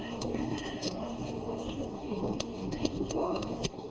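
A few irregularly spaced sharp clicks, the loudest just before the end, over background voices.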